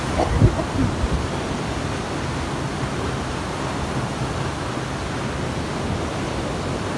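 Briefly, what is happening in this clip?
Dyserth Waterfall, the River Ffyddion falling over a 70-foot ledge: a steady, even rush of falling water.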